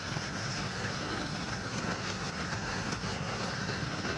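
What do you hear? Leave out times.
Tractor mower engine running steadily while mowing grass, heard from the driver's seat, with an even mechanical hum that holds level throughout.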